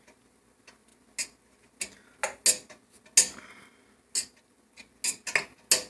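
Scattered light clicks and taps from a stainless steel pot, unevenly spaced, as cooked rice is mixed in it by hand, with a brief soft rustle of the rice a little past the middle.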